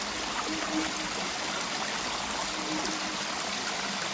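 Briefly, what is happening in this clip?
A forest stream running over rocks: a steady, even rush of water that stays the same throughout.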